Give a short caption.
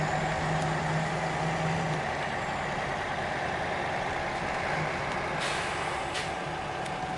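Scania OmniLink CL94UB city bus heard from inside the passenger cabin while driving: steady engine and road noise with a low hum that comes and goes.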